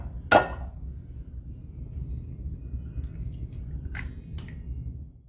Sound effects > Objects / House appliances
FOODCook-Samsung Galaxy Smartphone Egg, Crack, Into Bowl Nicholas Judy TDC
Egg cracking into bowl.
bowl, crack, egg, foley, Phone-recording